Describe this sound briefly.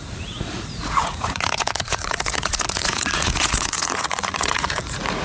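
A machete chopping into the leaf bases at the crown of a coconut palm.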